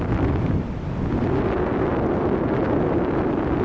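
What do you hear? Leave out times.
Wind rushing over the microphone in flight, a loud, deep buffeting rush that swells and dips briefly a couple of times.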